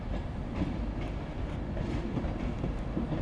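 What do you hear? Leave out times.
Mark 4 coaches of a Class 91-hauled set rolling slowly into the platform over pointwork, the wheels clicking and clacking over the rail joints.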